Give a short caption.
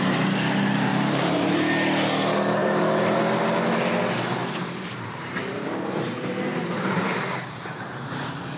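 Subaru Impreza WRX STI's flat-four engine revving hard, the pitch climbing and dropping back again and again through gear changes as the car is driven around a wet circuit.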